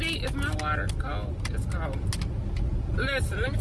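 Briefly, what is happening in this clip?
Steady low rumble of a car heard from inside the cabin, with a voice coming in and out over it.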